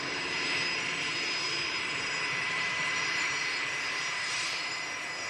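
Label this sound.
airplane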